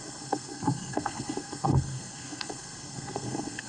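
Underwater sounds picked up by a diver's camera: a faint hiss with scattered small clicks and knocks, a dull thump about two seconds in and a sharp click shortly after.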